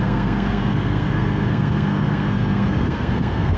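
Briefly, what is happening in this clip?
CrossCountry Class 221 Super Voyager diesel multiple unit standing at the platform, its underfloor Cummins diesel engines idling in a steady low hum.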